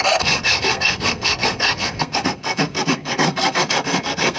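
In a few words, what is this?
angle grinder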